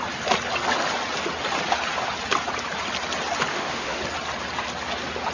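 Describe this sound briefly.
Gentle moving water, a steady soft trickle with small scattered splashes and drips.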